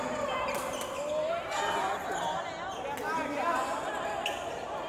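Badminton rally in a large hall: sharp racket strikes on the shuttlecock, the loudest about four seconds in, echoing in the hall, with voices alongside.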